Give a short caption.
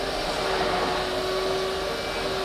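Vacuum cleaner running with a steady whine over a rushing hiss.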